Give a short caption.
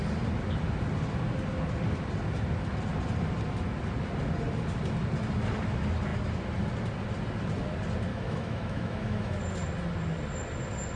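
Volvo 8900LE city bus (B7RLE chassis, 7-litre six-cylinder diesel) heard from inside the passenger cabin on the move: steady engine and road rumble that grows gradually quieter.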